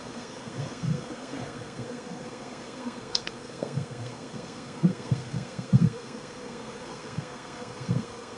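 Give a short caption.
Honeybees buzzing over an open hive box, a steady hum throughout.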